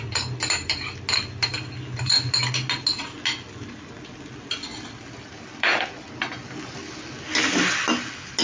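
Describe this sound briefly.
Metal spatula stirring and scraping through simmering tauco sauce in a wok.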